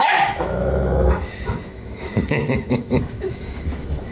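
Cane Corso dogs, an adult and a puppy, growling in a tug-of-war over a pair of jeans. A low growl runs through the first second or so, broken by a loud short cry about a quarter second in. A quick run of about six short sharp sounds comes around the middle, and the low growl comes back near the end.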